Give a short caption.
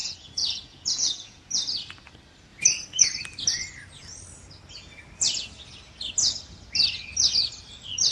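Birds calling.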